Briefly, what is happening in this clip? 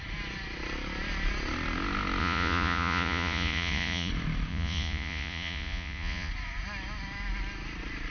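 Dirt bike engine revving hard and easing off as it is ridden around a motocross track, its pitch rising and falling several times. Heavy rumbling rush on the onboard microphone runs under the engine.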